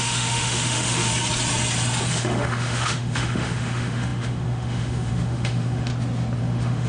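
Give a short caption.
Kitchen faucet running in a steady stream over hands being washed at a steel sink, over a constant low hum.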